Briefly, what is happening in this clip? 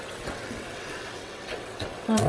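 Gas hob burner being lit: a few sharp, irregular igniter clicks over a steady hiss, as the knob is pressed again to relight a burner that went out.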